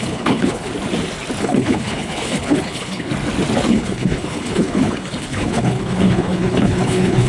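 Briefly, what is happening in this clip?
Small motorboat's hull slapping through choppy waves, with wind buffeting the microphone.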